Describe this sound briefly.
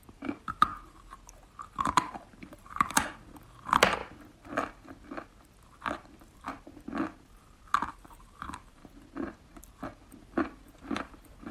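Wet sawn chalk being bitten and chewed.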